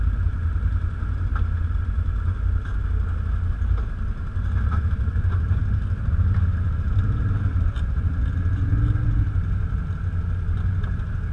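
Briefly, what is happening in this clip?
Can-Am 1000 XT ATV's V-twin engine running at low speed, a steady low rumble, as the quad crawls down a rutted mud trail.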